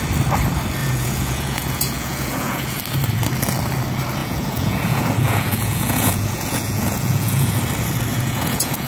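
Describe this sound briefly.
Gas brazing torch flame heating carbide tips on a steel earth auger blade for brass brazing: a steady rushing hiss with scattered small crackles and clicks. A low steady hum runs underneath.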